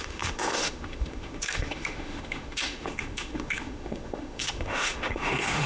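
Close-miked biting and chewing of juicy grapefruit flesh: wet crunches and smacks, with a few sharper bites about a second apart.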